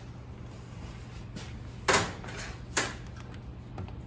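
Two short clacks about a second apart, metal parts or a hand tool being handled against a Cummins engine block during assembly, over a steady low hum.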